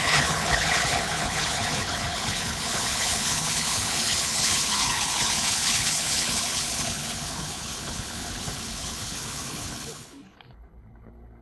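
Steam locomotive 60532 Blue Peter, a Peppercorn A2 Pacific, passing with its train: a loud, steady hiss and rumble of steam and rolling coaches that slowly fades as the train moves away. Near the end it breaks off abruptly into a faint low rumble.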